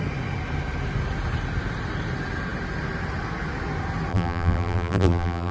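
John Deere 3050 tractor's diesel engine idling steadily, with a sharp click late on.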